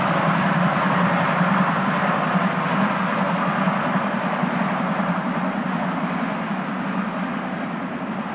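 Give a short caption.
Steam locomotive working a train out of sight beyond the trees, heard as a steady rushing exhaust and running noise that slowly fades as it draws away.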